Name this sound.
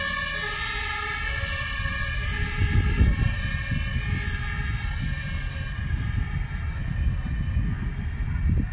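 siren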